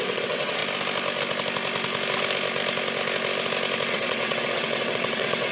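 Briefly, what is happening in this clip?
Chainsaw running at full throttle while cutting into a tree trunk.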